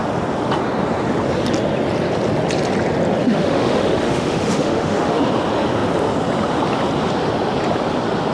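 Shallow beach surf washing in and out over sand around the legs, a steady wash of water with a few faint clicks in the first half.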